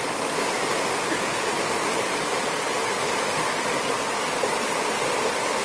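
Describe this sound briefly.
Stream rushing over rocks, a steady wash of water.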